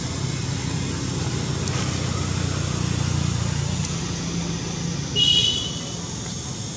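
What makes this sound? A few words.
ambient noise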